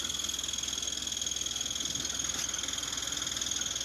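Rice combine harvester's diesel engine running steadily, a low even hum with a steady high-pitched whine over it.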